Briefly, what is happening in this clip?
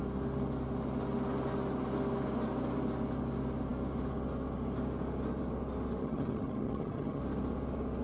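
Renault Ceres 95X tractor's diesel engine running steadily while driving, heard from inside the cab.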